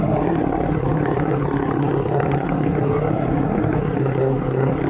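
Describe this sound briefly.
Motorcycle engine running under way.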